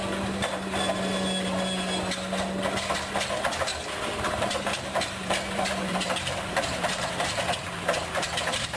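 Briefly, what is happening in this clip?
Starting a B-24 Liberator's Pratt & Whitney R-1830 Twin Wasp radial engine on a test stand.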